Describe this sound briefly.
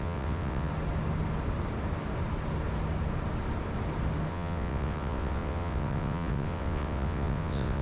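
Steady hum inside an MRT train car standing at a platform with its doors open, with a low tone pulsing slowly on and off.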